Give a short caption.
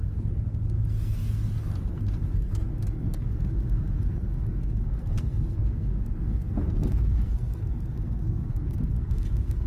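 Car driving in town traffic, heard from inside the cabin: a steady low rumble of engine and tyres.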